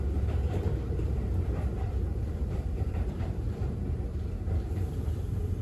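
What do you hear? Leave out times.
Electric train running, heard from inside the passenger car: a steady low rumble of wheels on rail with occasional faint clicks.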